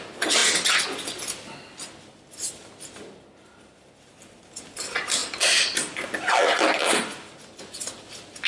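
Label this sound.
gloves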